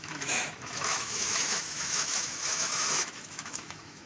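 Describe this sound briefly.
Backing paper being peeled off a self-adhesive 3D foam brick wall panel, with the panel handled.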